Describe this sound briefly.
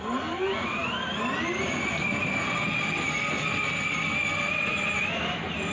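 Electric ride-on toy car's drive motors and gearboxes whining as it drives.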